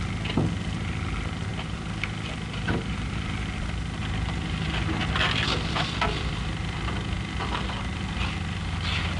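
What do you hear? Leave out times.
Steady low hum and background noise of an early sound-film recording, with a few sharp clicks and knocks.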